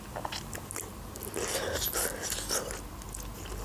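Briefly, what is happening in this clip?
Close-up eating sounds: biting and chewing on boiled chicken leg meat eaten off the bone.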